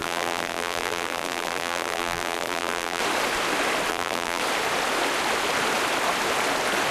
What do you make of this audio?
MISCjdr Stream River Running Water MS Recording
Close up recording of a small stream along a nature hike.
stream, water, nature, field-recording